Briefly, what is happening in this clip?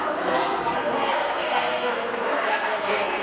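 Crowd chatter: many voices talking over each other.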